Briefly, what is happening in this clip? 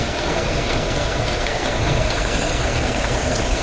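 Miele Softtronic toy washing machine running a wash cycle, with water splashing and trickling inside.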